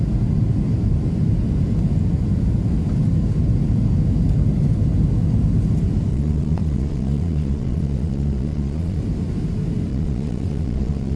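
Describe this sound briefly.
Steady low rumble of a jet airliner's engines and airflow heard inside the cabin during the landing approach and rollout.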